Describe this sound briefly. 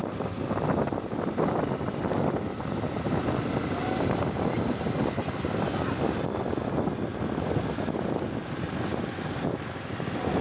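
Wind buffeting the microphone and tyre noise on a dirt road while riding, with a small motorcycle's engine running just ahead; an irregular, continuous rumble.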